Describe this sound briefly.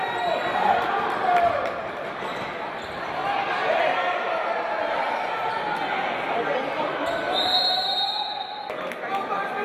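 Live indoor handball play in a hall: the ball bouncing on the wooden court and players' shouts echoing.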